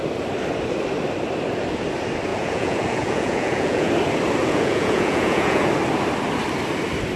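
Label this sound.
ocean surf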